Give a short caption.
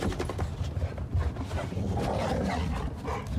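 Boxer dogs playing in snow.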